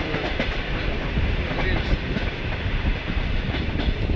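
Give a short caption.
ER2R electric multiple unit running at speed, heard from inside the carriage: loud, steady running noise from the wheels and rails, with repeated clicks of the wheels over the rail joints.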